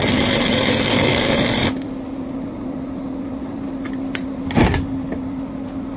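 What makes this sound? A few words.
welder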